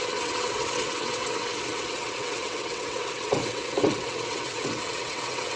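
Chicken pieces sizzling steadily in a hot stainless steel pot, with two brief knocks a little past the middle.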